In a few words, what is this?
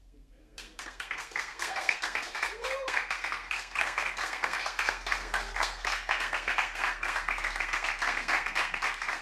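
applause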